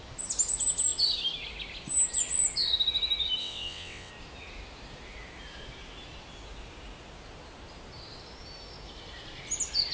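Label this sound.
bird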